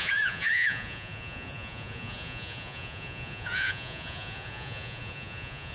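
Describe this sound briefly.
Long-tailed macaque screaming.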